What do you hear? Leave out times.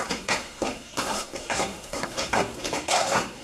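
Steel spoon scraping and knocking against a metal kadai in quick, irregular strokes, stirring curd into thick beetroot paste.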